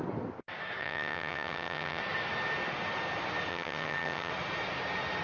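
Boeing 737 airliner's jet engines running as it rolls along the runway: a steady rush with a high, steady whine. The sound drops out suddenly for an instant a little under a second in, at an edit.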